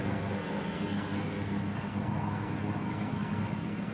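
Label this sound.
traffic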